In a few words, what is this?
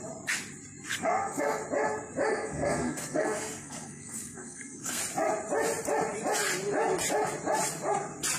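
dog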